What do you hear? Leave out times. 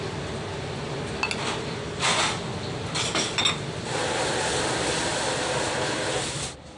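Ceramic bowls and plates clinking and knocking on a stainless steel counter, several separate sharp clinks over a steady kitchen din.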